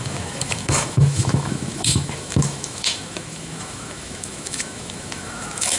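Duct tape being handled as a strip is taken off the roll: a handful of sharp clicks and snaps, then a short rasp about five and a half seconds in.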